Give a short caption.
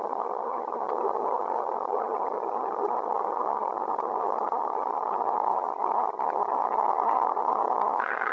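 Mountain stream water rushing, a steady muffled noise.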